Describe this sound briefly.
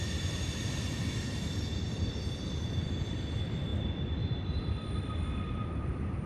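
Freight train rolling by with a steady low rumble.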